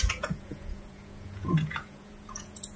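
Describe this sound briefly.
Computer keyboard typing: irregular, scattered key presses.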